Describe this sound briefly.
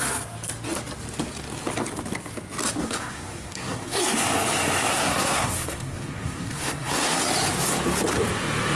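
Cardboard box and plastic packaging of a toy cash register being handled and opened: rustling and scraping in several stretches, with scattered clicks and knocks of plastic.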